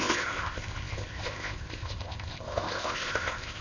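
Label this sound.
gold panning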